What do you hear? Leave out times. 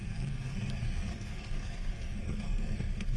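Wind on the microphone of a camera mounted on a hang glider's control frame in flight: a steady low rumble that rises and falls in gusts.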